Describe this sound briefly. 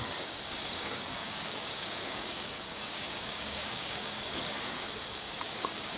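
Insects calling.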